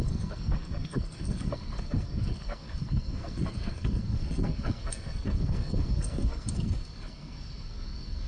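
Husky on the move, heard through a camera worn by the dog: a rhythmic run of thuds and breathing from its gait, about three to four a second, easing off about six and a half seconds in.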